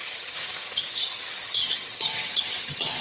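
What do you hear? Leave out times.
Steel spatula scraping and clinking against a large steel wok while chopped vegetables stir-fry in hot oil, over a steady sizzle.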